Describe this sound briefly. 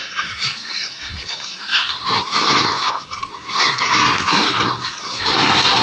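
A large woven plastic tarpaulin rustling as it is pulled and spread out over sandy ground, coming in a few swells.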